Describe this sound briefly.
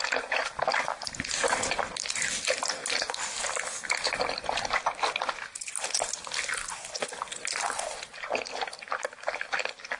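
Close-miked chewing and biting of soft, stretchy beef spine.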